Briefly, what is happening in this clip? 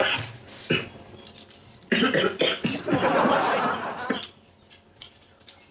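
Close-up eating sounds: chewing and gnawing on bone-in meat, with light clicks of chopsticks against bowls.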